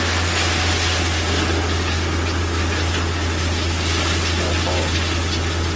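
A load of wood chips sliding and pouring out of a tipped dump-truck bed onto the ground, a steady rushing hiss, over the constant low hum of the truck's engine running.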